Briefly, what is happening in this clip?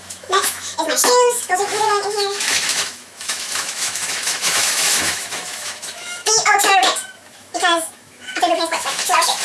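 A bag being handled and rummaged through while it is packed, its fabric rustling, with short stretches of a girl's voice between the rustles.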